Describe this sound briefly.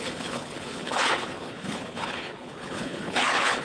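Dry reused cement chunks crumbling as they are squeezed and crushed between bare hands, with a steady light crackle of powder falling. Three short, louder crunches.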